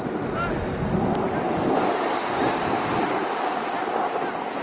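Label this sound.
wind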